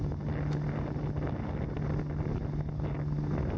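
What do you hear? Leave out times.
An engine running steadily at a constant speed, with wind rushing over the microphone.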